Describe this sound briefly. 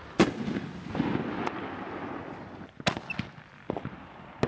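HoneyBoom Detonator 18 canister firework shells launching from their tubes and bursting overhead.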